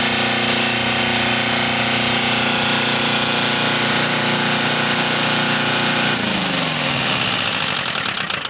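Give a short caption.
KOOP KDF292F 22 HP air-cooled two-cylinder V-twin diesel engine on a cold start. A single click comes first.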